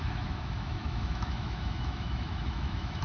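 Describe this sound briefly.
Steady low background rumble with a few faint clicks.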